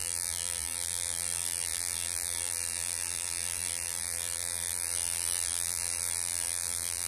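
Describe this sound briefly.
Raw chicken tenders sizzling in hot oil in a frying pan.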